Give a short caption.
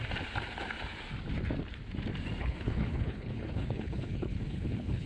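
Mountain bike rolling fast down a dry, dusty dirt trail: tyres running over loose dirt and gravel with many small clicks and rattles from the bike, under steady wind buffeting a chest-mounted GoPro.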